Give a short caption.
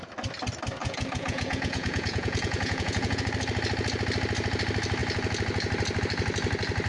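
23 hp diesel engine starting up.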